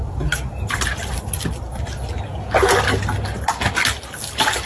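A dog lapping water from a plastic storage tub, then water sloshing and splashing in the tub as the dog climbs into it, loudest about three seconds in.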